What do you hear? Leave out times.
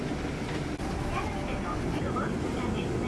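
City bus engine and road rumble heard from inside the passenger cabin, running steadily, with faint voices in the background.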